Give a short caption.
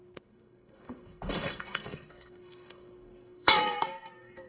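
Liquid poured from a stainless steel pot into a glass measuring cup.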